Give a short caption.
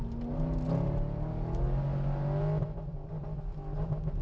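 1999 Chevrolet Corvette's LS1 V8 engine, heard from inside the cabin, pulled hard through an autocross course. The engine note climbs and drops again and again as the driver accelerates between cones and lifts for the turns.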